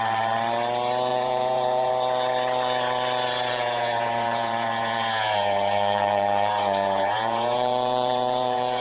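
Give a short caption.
Husqvarna 390XP two-stroke chainsaw with a 28-inch bar and ripping chain running at high revs, ripping lengthwise through a Douglas fir log.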